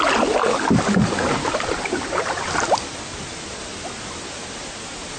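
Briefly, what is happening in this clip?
Canoe paddling.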